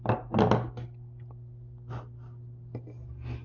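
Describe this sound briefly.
A carving knife and small wooden parts knocking on a wooden workbench.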